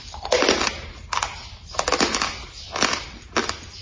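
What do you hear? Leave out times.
A person crunching on a chalk tile.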